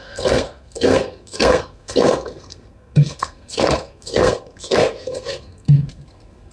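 Whole gunda fruits and raw mango pieces coated in turmeric and salt sliding and tumbling in a stainless steel bowl as the bowl is tossed to mix them, about two swishes a second, stopping shortly before the end.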